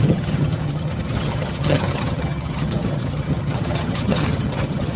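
Motorcycle engine running with a steady low rumble, heard from aboard the moving bike on a dirt road.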